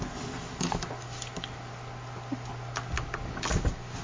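A few light clicks and taps of a long steel blade against a gridded cutting mat while trimming a strip of green stuff putty, the loudest a little before the end, over a steady low hum.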